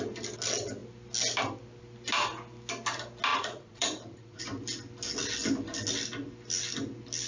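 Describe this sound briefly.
Hand ratchet clicking and steel clinking as bolts are run into the cylinder block of a Big Blu Max 110 power hammer: irregular small ticks.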